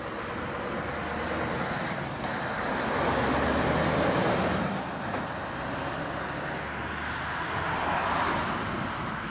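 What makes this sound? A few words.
truck horn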